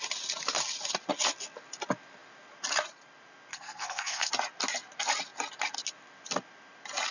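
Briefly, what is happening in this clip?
Hands opening a cardboard trading-card box and handling the card packs inside: a run of sharp taps, clicks and crinkling rustles, coming in clusters with short pauses.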